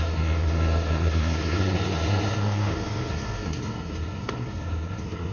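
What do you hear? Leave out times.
Scattered metal clinks and taps of a steel socket wrench and bolts against a scooter's CVT cover as the bolts are refitted, over a steady low rumble.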